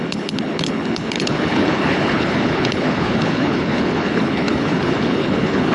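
Newly lit campfire of split kindling crackling: sharp pops cluster in the first second and a half, with single pops about three seconds in and near the end, over a steady low rushing noise.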